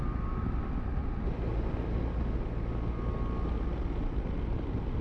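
BMW F700GS parallel-twin motorcycle at cruising speed: a steady rumble of wind rushing over the microphone mixed with engine and road noise. A faint steady high whine comes and goes.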